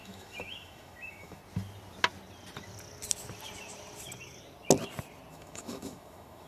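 Handling noise as a phone camera is moved and propped up: scattered clicks and knocks, the loudest a sharp knock about four and a half seconds in, with birds chirping faintly in the background.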